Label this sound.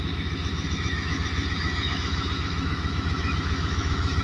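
diesel locomotive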